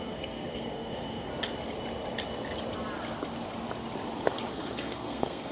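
Steady high insect buzz, with scattered drips of water from a drinking-fountain spout plinking into the stone basin below, including a sharper drip about four seconds in.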